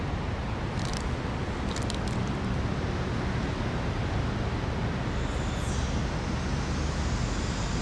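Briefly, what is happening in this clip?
Steady outdoor hum of distant road traffic.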